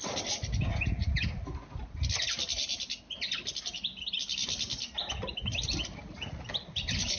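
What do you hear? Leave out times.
A flock of captive European goldfinches and Eurasian bullfinches chirping and twittering in quick bursts, with the flutter of wings as birds fly about and squabble.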